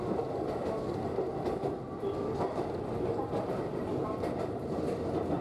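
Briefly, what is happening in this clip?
Steady rumble of a moving electric train, an ex-Tokyu 7000 series car, heard from inside the passenger car. The wheels are running on the rails, with a faint steady hum over the rumble.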